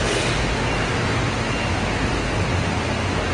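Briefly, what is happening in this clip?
Steady background hiss with a low hum, like a shop's ventilation or fan running.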